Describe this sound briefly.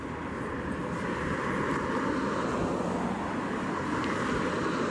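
City traffic noise around a NeFAZ-5299 city bus standing at a stop with its engine running; the steady rumble swells several times as other vehicles pass by.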